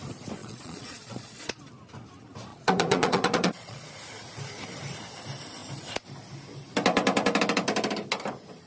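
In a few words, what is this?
power tool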